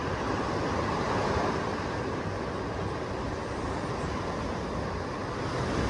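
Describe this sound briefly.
Small waves breaking and washing up a sandy beach.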